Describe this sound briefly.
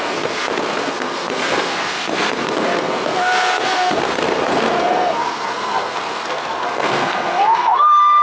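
Aerial fireworks display: a continuous dense crackling and popping of bursting shells. A few brief pitched calls rise over it.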